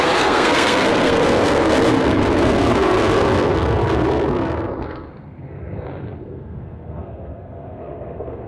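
F-35 Lightning II's F135 turbofan at full power in a close climb-out, a loud jet roar that drops off sharply about four and a half seconds in. What follows is a quieter, duller jet rumble.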